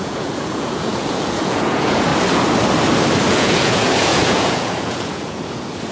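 Ocean surf: a wave breaks and its whitewater washes up the beach, swelling to its loudest about four seconds in and then fading.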